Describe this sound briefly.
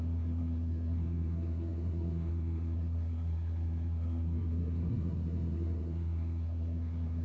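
Twin Otter's Pratt & Whitney Canada PT6A turboprop engines and propellers droning steadily in cruise, heard inside the cabin as a loud, deep hum.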